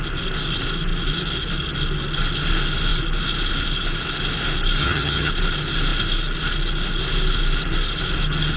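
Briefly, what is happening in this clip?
Car driving along a road, heard from inside: a steady drone of engine and tyre noise.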